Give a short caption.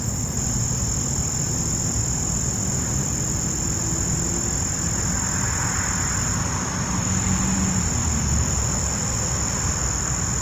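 Steady, high-pitched chorus of crickets and other singing insects, over a faint low rumble.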